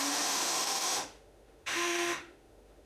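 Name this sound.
RC excavator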